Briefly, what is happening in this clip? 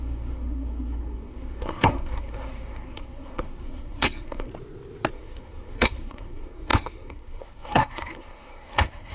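Hatchet chopping and splitting firewood on a wooden chopping block.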